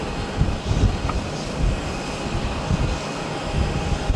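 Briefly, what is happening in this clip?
Airbus A350-900's Rolls-Royce Trent XWB jet engines running at taxi power, a steady distant whine and hum as the airliner taxis. Wind on the microphone adds a gusty low rumble that rises and falls.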